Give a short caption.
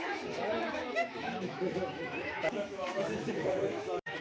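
Many people talking at once: overlapping chatter of several voices with no one voice standing out.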